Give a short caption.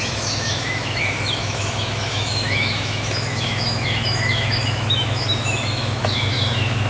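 Woodland songbirds chirping and trilling, many short calls overlapping, over a steady low hum.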